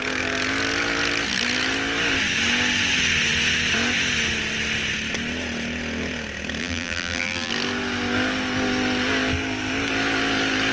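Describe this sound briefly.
Sport quad's engine at racing speed, heard from on board, its revs climbing and dropping again and again with throttle and gear changes. A steady rushing hiss runs underneath.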